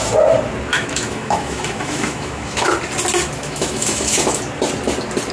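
Crinkling plastic and light knocks from a plastic-wrapped roll of adhesive wallpaper being handled and turned over, with a dog barking a couple of times in the background about two and a half seconds in.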